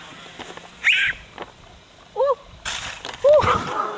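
Short wordless vocal cries, each rising then falling in pitch: a high one about half a second in and two lower ones near the middle and end, with a brief rush of noise around two and a half seconds in.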